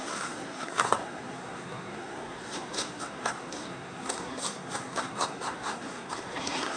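Metal fork scraping strands out of a cooked spaghetti squash half, the tines raking along the flesh against the shell. Faint, short scrapes, a few at first, then coming quickly one after another in the second half.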